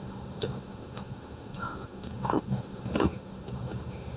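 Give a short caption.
Close-miked biting and crunching of a dry clay stick: scattered sharp crisp cracks.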